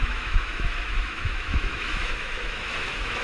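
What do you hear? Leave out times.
Water rushing and sloshing through an enclosed tube water slide, heard from a camera carried by the rider.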